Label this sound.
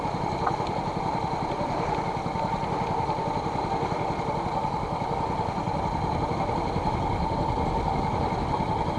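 boat engine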